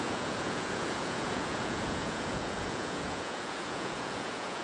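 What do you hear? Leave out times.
Ocean surf: waves breaking and whitewater rushing in a steady, loud wash of noise, with some wind rumbling on the microphone.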